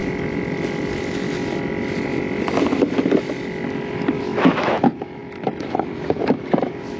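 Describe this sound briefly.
Steady mechanical hum made of several fixed tones.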